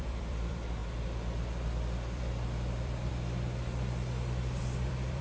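Mahindra Thar 4x4 driving: a steady low drone of engine and road noise.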